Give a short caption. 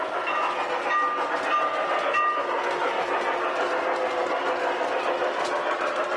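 G-scale model trams and trains running on the track: a steady mechanical running noise with wheel clatter.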